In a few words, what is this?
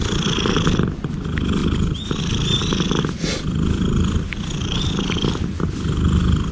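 cat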